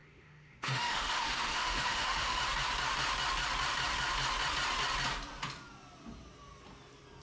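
Starter motor cranking the rebuilt VW Sharan's 1.8T engine for about four and a half seconds without it firing, with an even low pulse underneath. The ignition coils are disconnected, so the engine is only being spun over to bring oil up through it before the first real start. The cranking starts about half a second in and stops abruptly.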